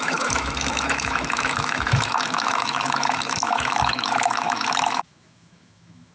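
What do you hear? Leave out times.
Keurig 2.0 single-cup coffee brewer dispensing coffee into a ceramic mug.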